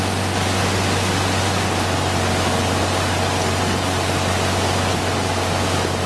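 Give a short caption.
Longtail boat's exposed inboard engine running steadily under way, with a broad rush of water and wind.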